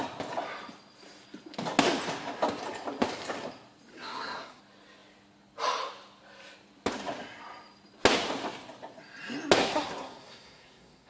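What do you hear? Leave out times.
Boxing gloves punching a hanging heavy bag: sharp thuds in quick combinations, with short pauses between the flurries.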